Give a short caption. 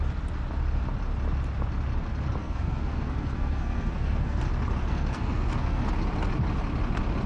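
Road traffic on a snowy city street.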